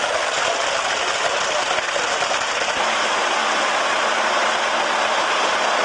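Concrete mixer truck running while wet concrete pours down its chute, a steady rushing noise, with a low engine hum coming in about two and a half seconds in.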